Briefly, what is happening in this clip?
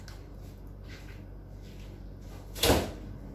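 A few sharp knocks and bumps in a kitchen, four in all.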